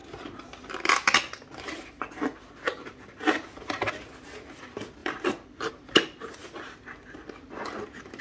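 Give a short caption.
A cardboard box being handled and opened by hand.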